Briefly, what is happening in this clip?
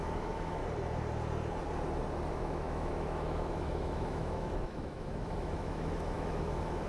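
Motorcycle engine running steadily while riding, under rushing wind noise. The engine note shifts a few times.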